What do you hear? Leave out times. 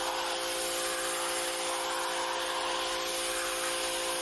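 Pressure washer running steadily, with a machine hum under the hiss of its high-pressure jet blasting grime off a metal floor plate.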